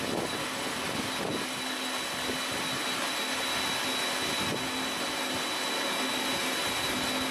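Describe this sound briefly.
Power drill with a step bit boring through the steel wall of a tractor loader bucket. A few short squeezes of the trigger first.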